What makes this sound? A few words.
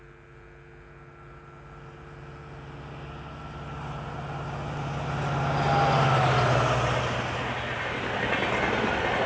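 passenger train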